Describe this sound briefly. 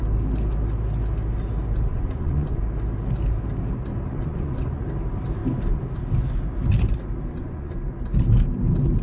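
Steady engine and road rumble heard inside the cabin of a moving vehicle.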